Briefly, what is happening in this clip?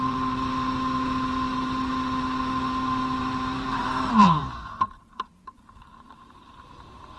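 Onboard sound of a Parkzone Radian Pro motor glider's brushless electric motor and propeller.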